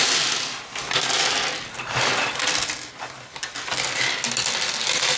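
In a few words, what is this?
paper and plastic pieces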